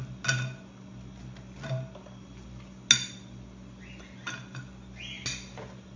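Glass bowls and a spatula clinking and knocking as diced zucchini is tipped from a small glass bowl into a larger glass mixing bowl: a few separate clinks, the sharpest a little past two and a half seconds in.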